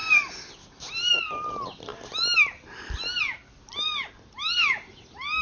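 Kitten meowing over and over, about seven high-pitched meows, each rising then falling in pitch.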